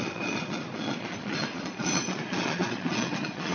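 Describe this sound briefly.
Freight train's tank cars and covered hopper cars rolling past, steel wheels clicking over the rail joints in an irregular clickety-clack over a steady rolling rumble.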